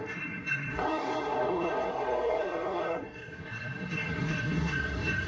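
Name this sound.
train horn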